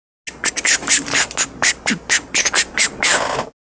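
Trading cards being handled and shuffled: an irregular run of about a dozen short scratchy clicks and rustles.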